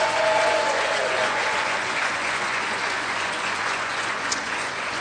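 Dinner audience clapping in a steady round of applause that eases off toward the end.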